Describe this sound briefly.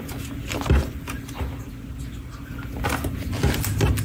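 Clear plastic pocket pages of a ring binder being turned by hand: faint crinkles and light clicks.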